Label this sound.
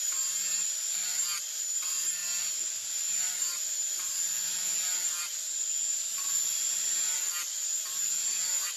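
angle grinder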